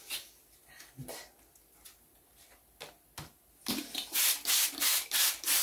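Hand-pump spray bottle squirting liquid dye: a few soft knocks, then a quick run of about five trigger squirts, each a short hiss, about three a second.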